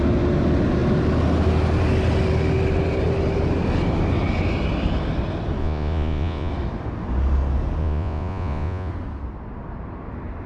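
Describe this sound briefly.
Road traffic going by on a city street: heavy semi trucks hauling lowbed trailers and cars, a mix of engine drone and tyre noise that swells and fades as vehicles pass.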